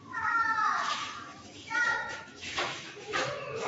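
A cat meowing faintly twice: a long call that falls in pitch about half a second in, then a short one about two seconds in, followed by a few soft knocks.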